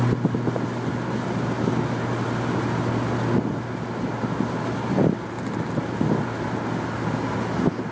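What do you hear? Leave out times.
Chevrolet Corvair's air-cooled flat-six engine heard from inside the car while driving.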